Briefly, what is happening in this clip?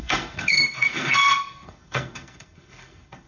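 Sliding closet door hardware being handled and fitted: a few sharp knocks and clunks.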